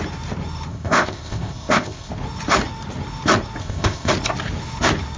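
Epson GP-C831 inkjet label printer printing a label: a short, sharp clack about every three-quarters of a second over a steady low mechanical hum.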